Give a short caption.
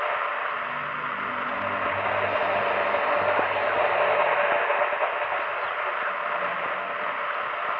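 Old-time radio static: a thin hiss that swells and fades in slow waves.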